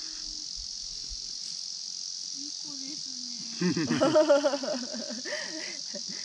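Steady, high-pitched chirring of insects in the grass. About three and a half seconds in, a person's voice breaks in briefly over it.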